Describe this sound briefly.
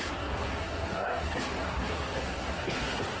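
A moving train heard from on board: a steady low rumble with frequent irregular clicks and knocks of the wheels running over the rails.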